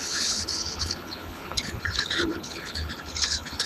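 Cross-country skis and poles scraping and crunching in snow, faint and irregular.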